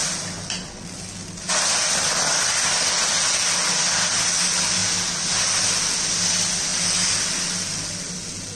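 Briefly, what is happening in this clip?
Dosa batter of jowar (sorghum) flour sizzling on a hot dosa griddle.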